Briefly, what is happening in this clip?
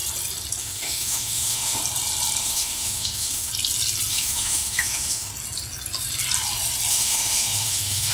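Battered breadfruit sticks deep-frying in hot oil.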